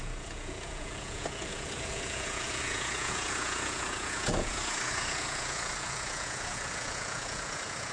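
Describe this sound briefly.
Iveco Stralis 460 Euro 6 diesel engine idling steadily in neutral, heard from inside the cab, with a low rumble.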